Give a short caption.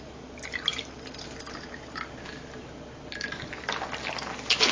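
Carbonated water poured from a plastic bottle over ice into a glass of whisky for a highball, with light clinks and ticks of ice against the glass.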